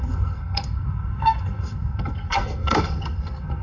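Cast-iron four-speed manual transmission case being pushed and jiggled by hand against the bell housing, giving a few short sharp metal clunks and clicks, the two loudest close together near the end. The input shaft does not slide home: the transmission sits a little too high to line up with the clutch.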